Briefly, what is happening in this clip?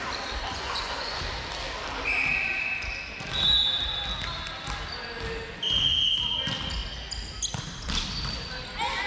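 Indoor volleyball rally in a large echoing hall: players' voices calling out, several short high squeaks of sneakers on the hardwood court, and the sharp knocks of the ball being hit.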